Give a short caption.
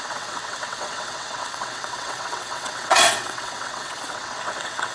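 A spring roll deep-frying in hot oil in a deep saucepan: a steady sizzle of bubbling oil with fine crackling.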